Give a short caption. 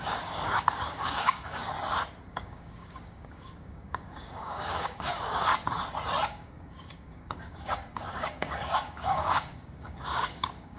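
Paintbrush stroking paint back and forth on a stretched canvas: a scratchy rubbing of bristles on the weave.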